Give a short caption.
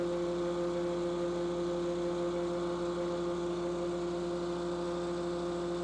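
Yanmar diesel engine driving a Mec 2000 vacuum pump, running steadily with a loud whine while the tank sucks up water.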